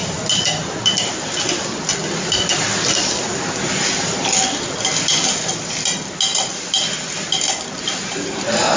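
Metal spoon stirring a drink in a drinking glass, clinking against the glass in short ringing taps about twice a second. A louder scraping sound comes near the end.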